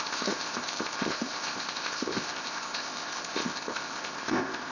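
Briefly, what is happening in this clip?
Tilefish sizzling on a toaster oven tray, with a faint crackle and scattered light clicks and knocks.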